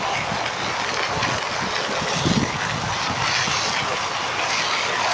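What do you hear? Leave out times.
Steady rushing noise of wind and motion on a handheld smartphone's microphone while cycling on a gravel path, with a couple of low thumps.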